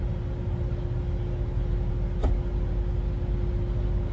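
Steady low hum of an idling diesel semi-truck engine, with a single short click about two and a half seconds in.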